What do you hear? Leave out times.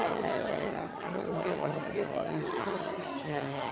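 Overlapping conversation and chatter of many people in a busy dining room, with no single voice standing out.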